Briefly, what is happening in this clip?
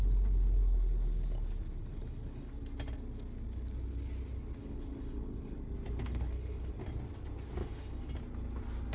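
Heavy truck's diesel engine and tyres rumbling steadily while driving, with occasional light clicks and creaks.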